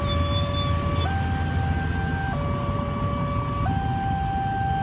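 Railway level-crossing warning alarm sounding its two-tone signal, switching between a lower and a higher tone about every second and a quarter, over the low rumble of many motorcycle engines running.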